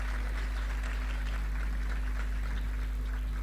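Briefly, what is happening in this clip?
Audience applauding.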